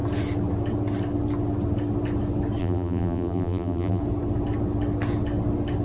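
Light, irregular clicks of laptop keys being pressed, over a steady low hum.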